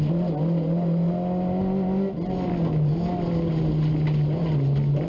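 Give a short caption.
Rally car engine heard from inside the cockpit at full stage pace, its revs climbing and dropping again and again with short sharp dips between climbs, over steady road and tyre noise.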